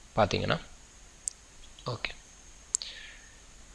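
Two sharp computer mouse clicks about a second and a half apart, with brief murmured voice sounds near the start and about two seconds in.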